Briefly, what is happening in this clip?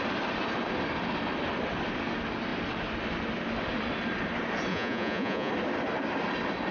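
Freight cars of a BNSF manifest train rolling past on the track.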